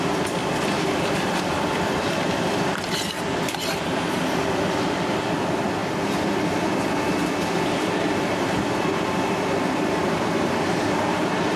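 Steady, even background noise, like traffic or a running fan, with a few brief clicks about two and a half to three and a half seconds in from a knife working a spiky conch shell against a plastic cutting board.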